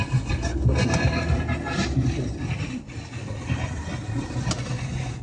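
Car radio playing a distant FM station with weak, noisy reception; the sound drops out briefly about three times as the signal fades.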